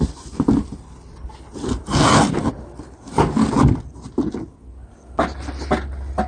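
A large cardboard sheet being handled and set against a wall: scraping, rubbing and crinkling, with a sharp thump about four seconds in. A low steady hum starts about a second and a half before the end.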